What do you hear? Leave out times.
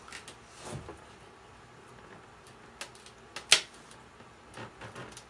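Glue joint between a cello's top and its ribs cracking and popping apart as a thin blade is worked into the seam: scattered sharp cracks and clicks.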